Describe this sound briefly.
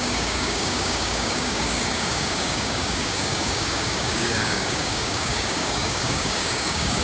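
Steady rush of water from the man-made waterfall at the head of Cheonggyecheon stream, pouring into a shallow pool.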